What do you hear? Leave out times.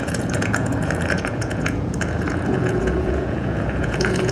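Dental surgical motor driving a contra-angle handpiece at low speed to work a threaded ridge expander into the bone. Its low hum starts and stops several times over a steady hiss of surgical suction and a fine crackle.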